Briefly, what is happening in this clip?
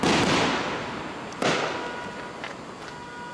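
Aerial firework shells bursting.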